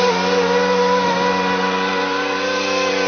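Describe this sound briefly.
Small petrol engines of lawn-mowing equipment running at working speed.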